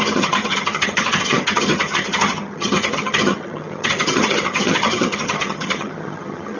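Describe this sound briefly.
Typing on a mechanical keyboard.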